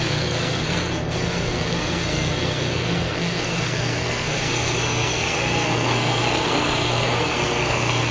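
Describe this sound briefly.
Electric bench buffer polishing a stainless steel car trim strip with rouge: a steady motor hum under the hiss of the metal rubbing on the spinning wheel.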